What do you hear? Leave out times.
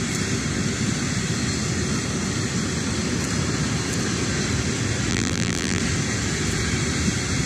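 Long freight train of container and grain wagons, hauled by an electric locomotive, rolling past.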